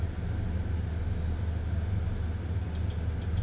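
Computer mouse clicks: a few faint light clicks about three seconds in, then one sharper click near the end that opens a browser menu, over a steady low hum.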